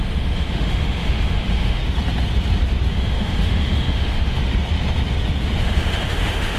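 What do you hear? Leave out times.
South African Class 26 'Red Devil' steam locomotive running along the line, heard from a car pacing alongside: a steady rumble with the clack of wheels over the rails.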